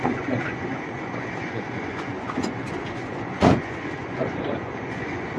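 Steady background noise with one loud thump a little past halfway: a person stepping up onto a wooden desk.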